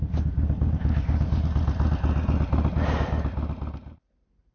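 Harley-Davidson Sportster V-twin with a big-bore kit idling close by with an even pulsing beat. It stops abruptly about four seconds in.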